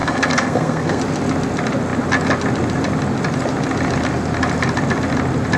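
Sequoia spinning wheel running under the treadle as yarn is spun: a faint, steady whir of the flyer with light, irregular mechanical clicking and ticking several times a second.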